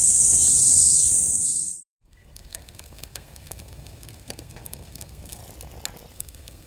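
Food frying on a hot iron griddle, with a loud, hissing sizzle that cuts off abruptly about one and a half seconds in. After a moment of silence, scattered faint crackles and ticks follow over a low rumble.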